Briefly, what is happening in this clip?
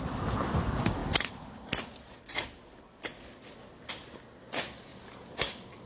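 Machete chopping weeds at ground level.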